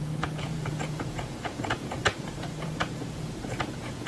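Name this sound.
clicks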